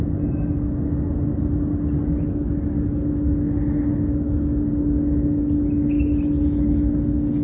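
Steady low rumble with a constant droning hum, the sound of a motor or engine running at an even speed.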